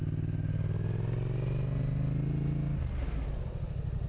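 Yamaha XSR 700's parallel-twin engine pulling on the throttle, its pitch rising slightly. About three seconds in the throttle snaps shut and it falls to a low, even pulsing as the bike brakes hard to test its ABS.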